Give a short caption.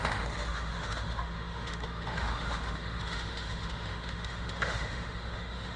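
Tractor engine running steadily as it pulls a working manure spreader across a field, with scattered sharp cracks and crunches over the drone.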